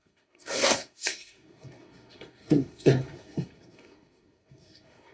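The pull-tab strip of a Mac mini box's outer wrap being torn off: a sharp rip about half a second in and a shorter one just after. Then the box is handled, with a few dull knocks and faint rustling.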